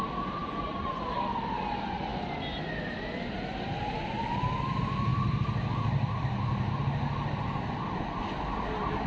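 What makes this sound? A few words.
siren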